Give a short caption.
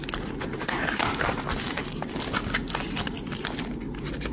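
Clear plastic wrapping crinkling and tearing as it is cut and pulled off a small cardboard box, with scattered crackles and clicks from handling the box.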